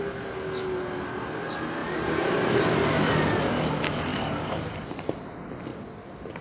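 A black Mercedes-Benz sedan driving out and passing close by, its engine and tyre noise swelling to a peak about three seconds in and then fading away.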